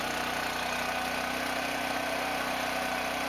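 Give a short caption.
Towable backhoe's small engine running steadily, its pitch stepping down and back up now and then as the hydraulics take load while the bucket is worked, with a few faint knocks.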